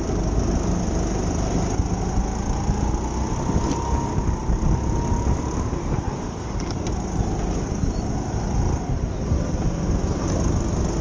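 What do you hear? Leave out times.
Racing kart's motor running flat out around an indoor track, its whine climbing and falling repeatedly as the kart speeds up and slows, over a steady rumble from the chassis and tyres.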